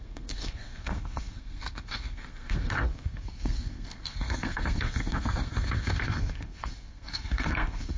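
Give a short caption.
Glossy book pages being turned one after another, with crisp crackles and swishes of the paper.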